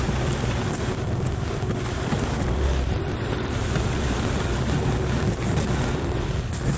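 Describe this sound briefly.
A mini excavator's diesel engine runs under load while its hydraulic forestry mulcher head spins, grinding through brush, stumps and dirt in a steady, loud, noisy chatter over a low engine hum.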